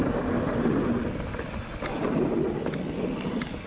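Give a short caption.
Mountain bike riding down a dirt singletrack: tyres rolling over packed dirt and dry leaves, with the bike rattling and rumbling over the bumps.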